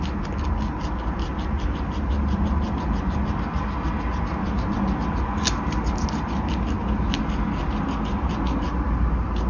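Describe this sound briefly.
Guinea pig chewing carrot: a steady run of rapid, crisp crunching and gnawing clicks.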